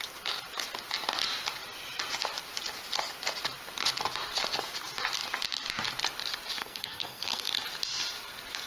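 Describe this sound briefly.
Thin plastic film crinkling and crackling in dense, irregular bursts as it is handled and peeled off a plastic tub.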